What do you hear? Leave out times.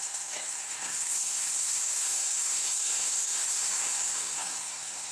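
Caramel sauce sizzling and bubbling hard as hot caramelised sugar and ghee boil up with freshly added heavy cream, stirred with a wooden spatula.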